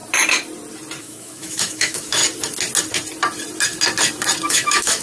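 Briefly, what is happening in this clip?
Spoon clinking and scraping against a metal cooking vessel: a few single knocks.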